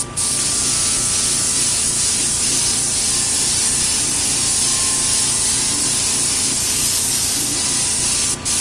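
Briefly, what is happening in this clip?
Compressed-air paint spray gun spraying silver paint onto a motorcycle wheel: a steady hiss of atomising air.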